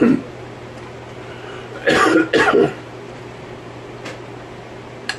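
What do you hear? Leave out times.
A man coughing in two short fits of a few sharp coughs each.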